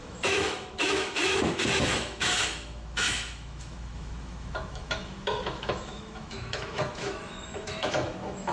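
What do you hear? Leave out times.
Hand tools clanking and knocking on the steel mount of an ATV snow plow while working a pin that was frozen solid. The hits are irregular.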